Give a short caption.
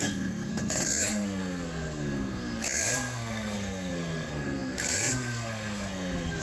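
Yamaha RX100 two-stroke single-cylinder engines revved over and over at a standstill, the pitch shooting up and dropping back with each throttle blip.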